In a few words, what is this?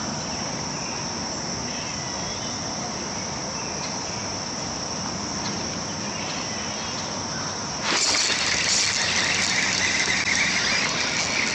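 insects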